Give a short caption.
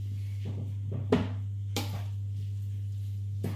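Wooden spoon stirring a minced-meat sauce in a frying pan, with scattered knocks and scrapes of the spoon against the pan over a steady low hum.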